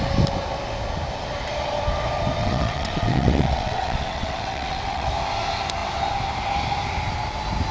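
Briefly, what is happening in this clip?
Jet airliner engines running, a whine slowly rising in pitch over a low, gusty rumble.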